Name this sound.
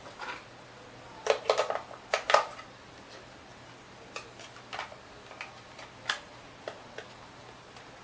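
battery compartment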